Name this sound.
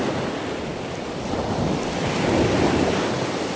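noise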